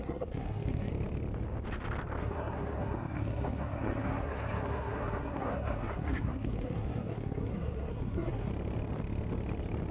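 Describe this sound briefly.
Quad bike (ATV) engine running under way over sand, a steady low drone.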